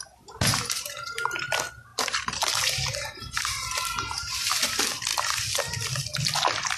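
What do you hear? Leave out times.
Hands squeezing and crumbling a water-soaked block of sand-cement in a tub of muddy water: wet sloshing and squelching with irregular gritty crackling and dripping.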